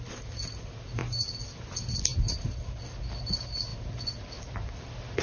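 A small bell jingling faintly in short, irregular bursts as a kitten bites and kicks at a cat toy, with a few soft knocks about five seconds in.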